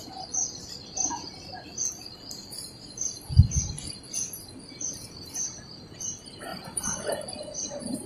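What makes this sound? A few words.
animal call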